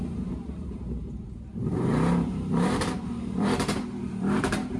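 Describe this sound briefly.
2024 Ford Mustang Dark Horse's 5.0-litre V8 being revved while parked.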